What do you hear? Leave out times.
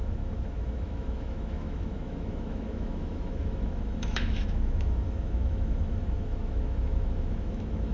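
Steady low machinery rumble with a faint steady hum, broken by a few short, sharp clicks or knocks, four in all.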